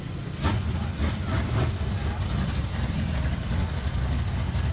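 Car engine idling, steady and low-pitched, with a few short sharp sounds between about a half and one and a half seconds in.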